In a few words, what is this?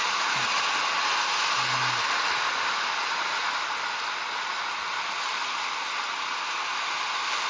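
river rapids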